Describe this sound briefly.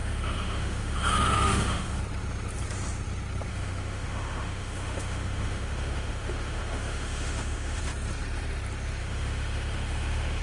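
Triumph Tiger 1200 motorcycle engine running at low speed in a steady low drone as the bike rolls slowly along.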